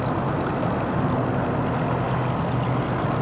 dvorjane, drava river - river flow, power line, birds
25 February 2014, 16:49